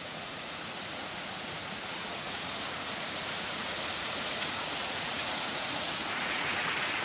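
Small waterfall cascading over rock slabs: a steady rushing hiss of falling water that grows louder as the camera nears the fall.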